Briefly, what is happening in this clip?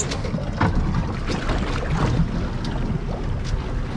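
Steady low rumble of wind on the microphone and water around a small boat's hull, with scattered light knocks and splashes.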